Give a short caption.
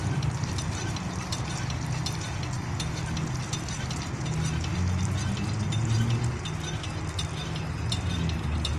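Garden sprinkler spraying water over ivy with fast, light clicking, over a low steady rumble.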